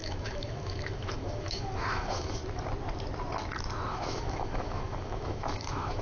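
Close-miked eating of noodles: irregular wet chewing and sharp mouth clicks, with a couple of short slurps as strands are drawn in, the first about one and a half seconds in and another about three and a half seconds in.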